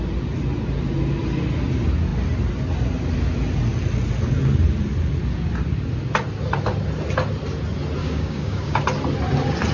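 Steady low rumble in the background, with light metallic clicks and taps from about six and a half seconds in as the steel parts of a hydraulic bottle jack are handled and fitted together.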